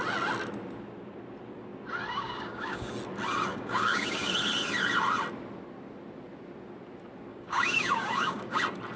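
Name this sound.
reel drag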